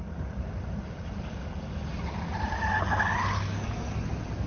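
New GM full-size SUVs rolling slowly past with a steady low engine and tyre rumble, louder as one passes close; a brief high squeal rises above it about halfway through.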